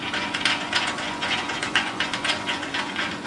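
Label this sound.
bolt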